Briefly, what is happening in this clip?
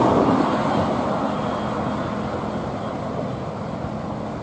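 Road traffic on a highway bridge: trucks and cars passing with a continuous rumble of engines and tyres.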